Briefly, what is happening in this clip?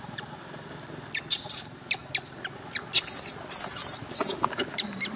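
Infant long-tailed macaque crying.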